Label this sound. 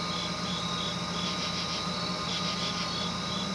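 insects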